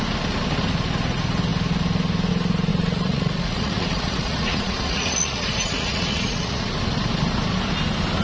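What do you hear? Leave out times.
Steady running of several small motorbike and scooter engines idling close by in a stopped queue of traffic, with a heavy excavator's diesel engine working behind them.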